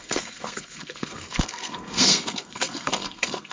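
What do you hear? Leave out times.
Water poured from a bottle into a small plastic dog bowl.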